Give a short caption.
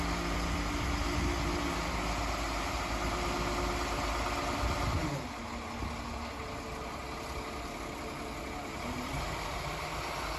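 Mobile crane's engine running at raised revs as it hoists a pickup truck on straps.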